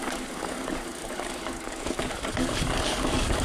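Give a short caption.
Mountain bike riding along a dirt singletrack: tyres rolling on dirt and the bike rattling, with a steady low hum throughout.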